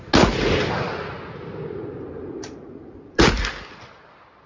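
Two shots from a Rossi R92 lever-action rifle in .454 Casull, about three seconds apart, each followed by a long echoing tail.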